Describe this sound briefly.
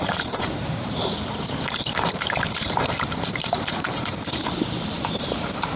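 Norwich terrier digging and nosing in a muddy puddle: wet mud and water squelching and splashing in dense, irregular crackles.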